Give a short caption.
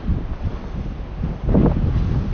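Wind buffeting the microphone of a moving skier, with the skis scraping and hissing over packed snow in repeated surges through the turns.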